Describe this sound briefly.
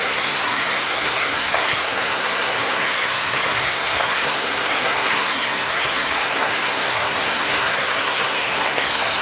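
Steady rush of a small waterfall splashing onto rocks and the shallow stream running over stones below it.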